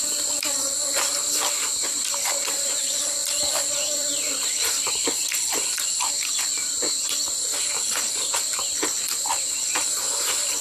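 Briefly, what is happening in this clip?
Steady, high-pitched insect chorus chirring without a break, with scattered faint clicks and taps.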